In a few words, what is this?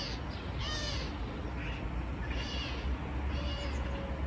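animal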